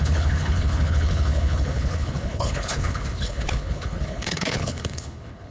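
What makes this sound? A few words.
motorcycle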